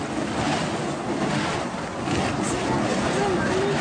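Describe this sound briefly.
Burning monkey-fist fire poi swung in circles, making a steady rushing, wind-like whoosh from the flames moving through the air.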